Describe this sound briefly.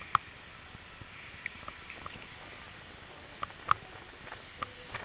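Outdoor ambience.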